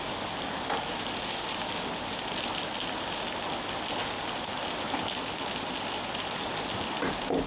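Buttered field mushrooms topped with melted cheese sizzling on a hot Ninja electric grill plate: a steady hiss with fine crackles. A small knock about half a second in and two sharper knocks near the end.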